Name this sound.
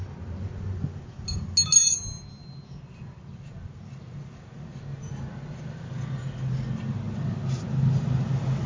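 hand tools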